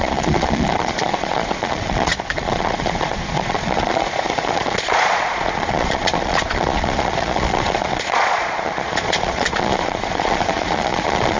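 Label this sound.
gunshots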